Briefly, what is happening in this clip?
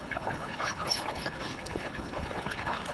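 A dog panting quietly.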